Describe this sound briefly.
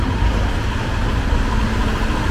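Street traffic: a van's engine and tyres growing louder as it drives past, over a steady low rumble.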